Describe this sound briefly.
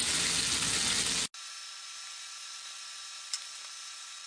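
A beef burger patty sizzling in hot bacon fat in a cast-iron skillet.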